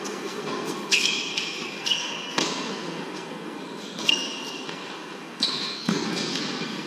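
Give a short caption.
Tennis ball bouncing on an indoor hard court and being struck by rackets.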